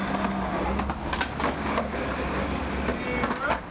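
Skateboard wheels rolling over concrete with a steady low rumble, broken by a few sharp clacks of the board.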